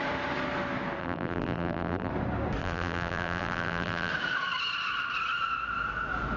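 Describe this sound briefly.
Car doing donuts.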